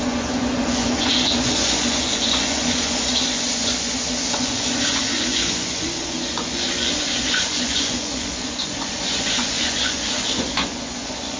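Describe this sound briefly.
Clams and dried chilies stir-frying in an iron wok: hot oil sizzling in waves, with the steel ladle scraping and clinking against the wok. A steady low hum runs underneath.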